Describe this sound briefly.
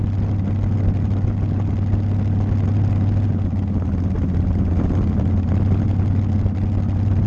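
Dragster engine running steadily at low speed, heard from a camera mounted on the car, with a constant low drone.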